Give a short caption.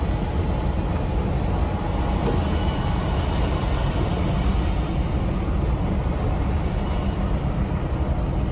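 Mercedes-Benz OH 1626 coach at highway speed, heard from the cab: the rear-mounted six-cylinder diesel and road noise make a steady low rumble.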